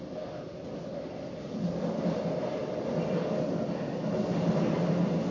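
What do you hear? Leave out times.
A Korail Nuriro electric multiple unit running at speed, heard from inside the carriage.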